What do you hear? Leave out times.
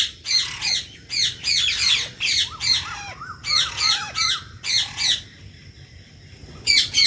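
Indian ringneck parakeets squawking and chattering in rapid, shrill, high calls.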